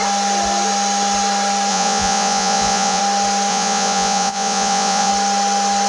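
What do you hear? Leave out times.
Battery bubble machine's small fan motor running with a steady, loud hum.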